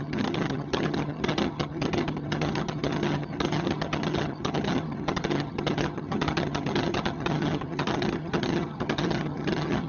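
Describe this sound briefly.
Mk4 Volkswagen Golf's engine held at steady revs while the exhaust fires a rapid, continuous string of loud pops and bangs: fuel igniting in the exhaust and spitting flames from the tailpipe.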